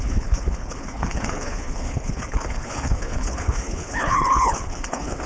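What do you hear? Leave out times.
Wind buffeting a helmet-mounted camera's microphone while riding a bicycle fast down a dirt and gravel forest trail, with tyre noise and constant rattles and knocks from the bike over the bumps.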